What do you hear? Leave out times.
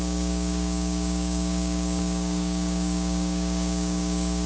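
Steady electrical mains hum with a faint hiss above it, and no other sound.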